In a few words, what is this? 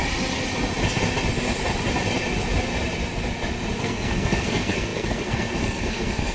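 train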